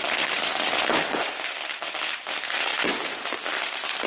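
Aerial fireworks bursting: two sharp bangs close together about a second in and another about three seconds in, with crackling and smaller pops between.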